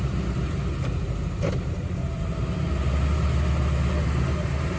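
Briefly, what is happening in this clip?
Steady low engine and road rumble heard inside the cabin of a moving vintage Volkswagen.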